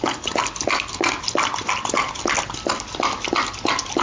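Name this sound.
dog eating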